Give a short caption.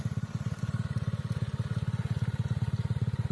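Small quad bike (ATV) engine running steadily.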